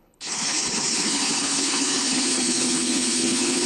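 DeWalt cordless drill/driver in its low speed (speed 1), running an 8 mm high-speed-steel bit into very hard, dry raulí wood. It starts about half a second in and then runs steadily.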